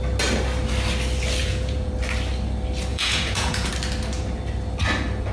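Paper crinkling and rustling as it is crumpled, then a few sharp light taps, the loudest about three seconds in, as a crumpled paper ball is tossed onto the wooden floor.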